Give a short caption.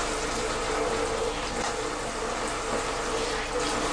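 Salon handheld shower sprayer running steadily, water spraying onto thickly lathered hair and splashing into the shampoo basin as the shampoo is rinsed out. A few small clicks and knocks sound now and then over the water.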